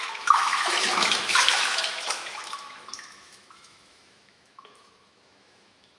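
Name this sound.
water splashing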